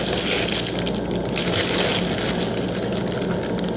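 Plastic courier pouch crinkling in irregular rustles as the parcel wrapped in it is handled and turned over.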